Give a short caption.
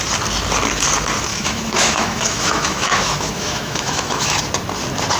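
Fabric rustling and rubbing as a piece of cloth is folded and handled by hand, with scattered small clicks and taps.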